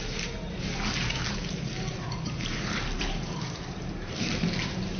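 A hand squishing and kneading wet, spice-marinated chicken pieces together with dry flattened rice flakes (poha) in a glass bowl: repeated wet squelching and rustling strokes, over a low steady hum.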